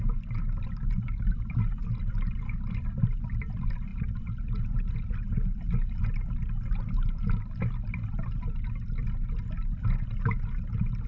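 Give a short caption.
Underwater sound beside a trolled Elgin God's Tooth dodger and God's Tooth spoon kokanee rig: a steady low rumble of water rushing past the camera, with light irregular ticking above it.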